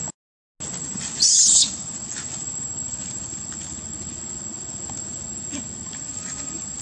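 Outdoor ambience with a constant high, thin insect whine over steady background noise. The sound drops out completely for about half a second early on, and a brief loud high hiss comes shortly after, near one and a half seconds in.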